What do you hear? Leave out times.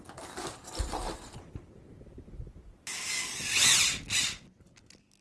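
Small metal accessory bits rattling in a box, a few short loud noises.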